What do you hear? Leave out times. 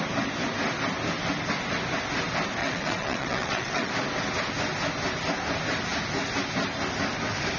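Stone crusher running under load: jaw crusher breaking rock while crushed gravel rattles through a rotating perforated trommel screen and pours down steel chutes. The result is a loud, steady, dense clatter with a fast rattling pulse.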